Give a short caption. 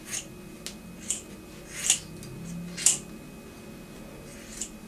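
Scissors snipping, many short sharp metallic snips at an uneven pace, sometimes two or three in quick succession, over a faint steady low hum.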